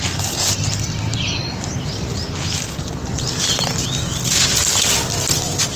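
Dry sand-cement mix being crumbled and sifted through bare hands: a grainy rustle of falling grains and dust, with a few sharp crunches as lumps break, busier in the second half.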